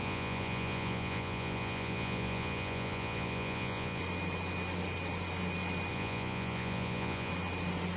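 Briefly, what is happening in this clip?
Truck-mounted borewell drilling rig running under load: a steady heavy engine and air-compressor drone with a high whine as the drill bores and air blows water and cuttings out of the hole.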